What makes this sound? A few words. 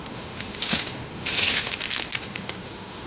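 crinkling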